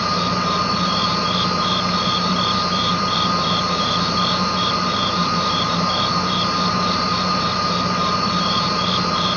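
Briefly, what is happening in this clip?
Insects chirping in a fast, even pulse over a constant high tone and a low hum.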